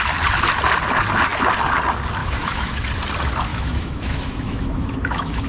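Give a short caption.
Water pouring and trickling out of a plastic bag as it is dipped into a shallow river and lifted out to drain.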